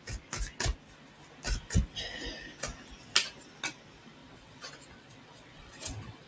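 A deck of tarot cards being shuffled and handled by hand: faint, irregular clicks and taps of the cards, with a brief rustle of cards sliding together about two seconds in.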